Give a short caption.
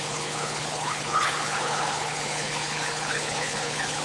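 Audience murmur of many indistinct voices over a steady low hum.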